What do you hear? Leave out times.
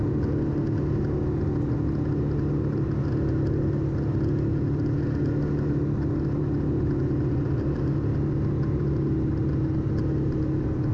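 Off-road vehicle engine running at a steady, even pitch while cruising along the trail, under a constant rush of noise.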